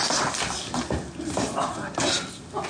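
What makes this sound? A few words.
doorbell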